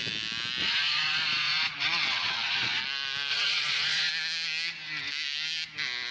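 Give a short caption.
Dirt bike engine revving repeatedly, its pitch rising and falling with the throttle and gear changes, growing louder as the bike comes closer and loudest as it rides past.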